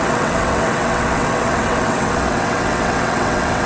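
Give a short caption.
Newman Whitney S-290-BF 36-inch planer running steadily at full speed with no stock being fed, its 50-horsepower motor and helical cutterhead giving a constant hiss with several steady whining tones.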